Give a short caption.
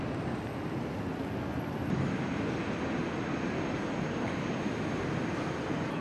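Steady rumbling noise of rail travel, a train running and station surroundings.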